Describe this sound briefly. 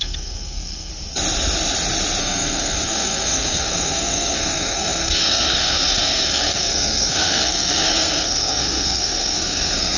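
Gas torch flame hissing steadily while heating a metal seam for hard soldering.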